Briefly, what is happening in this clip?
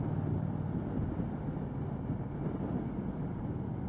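A 2013 Triumph America's 865 cc parallel-twin engine running at steady road speed, mixed with wind noise on a helmet-mounted microphone.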